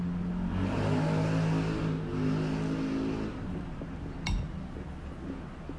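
A motor vehicle's engine drone swells for a few seconds and then fades, followed by a single sharp click about four and a half seconds in.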